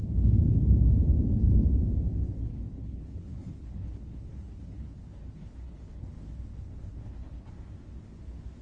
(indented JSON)
{
  "title": "takasaki, kaminakai, thunderstorm",
  "date": "2010-07-26 09:22:00",
  "description": "a thunderstorm coming up on a hot summers day afternoon. mild wind cooling down the heat a bit.\ninternational city scapes - social ambiences and topographic field recordings",
  "latitude": "36.31",
  "longitude": "139.03",
  "altitude": "90",
  "timezone": "Asia/Tokyo"
}